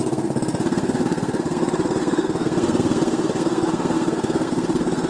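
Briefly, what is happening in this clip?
Small petrol engine driving a sugarcane juice mill, running steadily at a constant speed with the mill's rollers turning.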